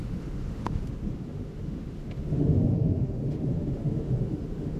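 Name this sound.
thunder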